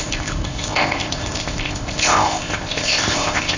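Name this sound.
spatula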